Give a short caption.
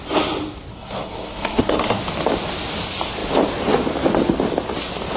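Light, unhurried footsteps: a handful of soft, irregularly spaced steps.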